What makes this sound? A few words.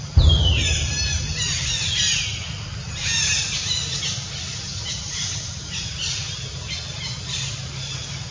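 monkey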